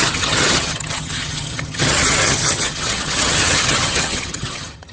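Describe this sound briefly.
Plastic courier mailer bag crinkling and rustling as it is handled and torn open.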